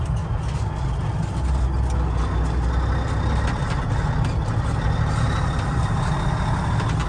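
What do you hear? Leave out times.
Caterpillar diesel engine of a 1986 Ford LTL 9000 truck running under way, heard from inside the cab as a steady low drone with cab rattle.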